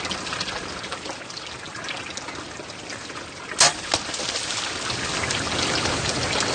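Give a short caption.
A compound bow shot at a pronghorn antelope.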